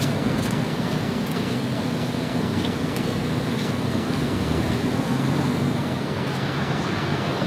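Steady low hum and hiss of distant traffic, with a brief click near the end.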